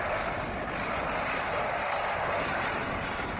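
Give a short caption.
Transall C-160's two Rolls-Royce Tyne turboprop engines during the landing rollout on the runway.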